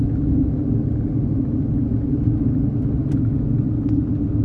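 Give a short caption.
Car driving along a street, heard from inside the cabin: a steady low rumble of engine and tyre noise.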